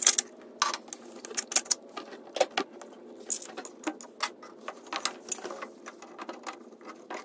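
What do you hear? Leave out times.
Hand work on a desktop laser's exhaust fan: a screwdriver and small metal parts clicking and clinking irregularly as the stock 4-inch fan is unscrewed from the back panel and a duct hose clamp is fitted.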